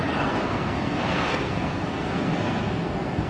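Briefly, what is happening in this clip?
Jet airliner taking off.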